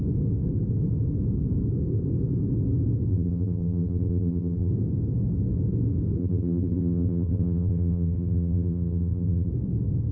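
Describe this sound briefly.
Embraer E190's GE CF34-10E turbofan engines at takeoff thrust during the takeoff roll and liftoff, heard inside the cabin.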